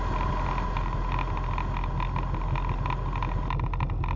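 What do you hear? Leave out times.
Motorboat engine running steadily, heard from the boat's stern, over a steady rush of wind and water.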